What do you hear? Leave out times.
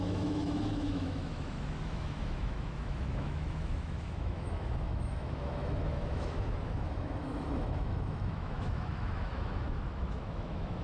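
Manhattan street traffic: steady engine and tyre noise of cars moving along the avenue.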